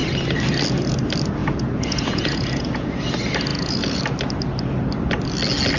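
Spinning fishing reel being cranked against a hooked fish, giving irregular runs of light mechanical clicks over a steady low hum.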